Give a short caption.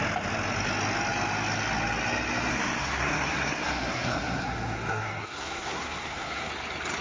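Diesel farm tractor engines, a Massey Ferguson 385 and an Al-Ghazi 65 hp, labouring under heavy load as they pull trolleys stacked with sugarcane. The engine note rises and falls several times.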